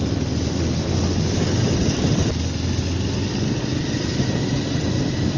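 Motorcycle engine running steadily while riding, heard from the saddle, with wind and road noise rushing over the microphone.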